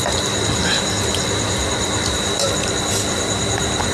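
A few sharp mouth clicks and smacks as a person chews food, the loudest about two and a half seconds in, over a steady faint high-pitched whine.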